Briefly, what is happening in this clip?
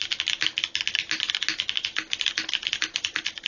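Typing on a custom 60% mechanical keyboard (roywerkz Integral) with lubed Cherry MX Black linear switches in an aluminium plate and GMK keycaps.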